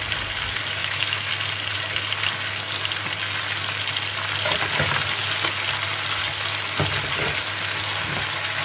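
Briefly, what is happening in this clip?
Chicken pieces sizzling steadily in hot oil in a karahi.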